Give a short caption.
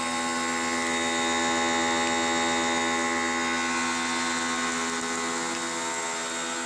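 Black & Decker PW1470TD electric pressure washer's motor and water pump running with a steady whine and the hiss of the spray.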